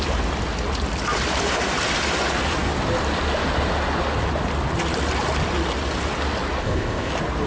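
Inshore lifeboat's engine running faintly on the harbour water, a steady low rumble with water washing over it. A brief louder rush of water comes about a second in.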